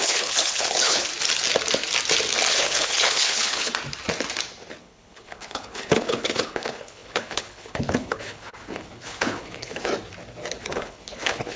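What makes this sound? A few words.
plastic wrap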